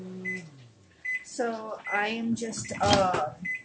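Microwave oven's running hum winding down and stopping about a second in, followed by a few short, high beeps. A voice talks quietly over it.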